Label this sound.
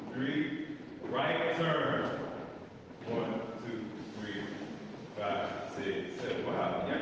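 male voice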